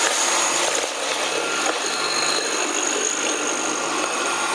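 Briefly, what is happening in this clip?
Colloid mill grinder running steadily while grinding garlic into paste: an even electric-motor drone with a low hum and steady high-pitched tones.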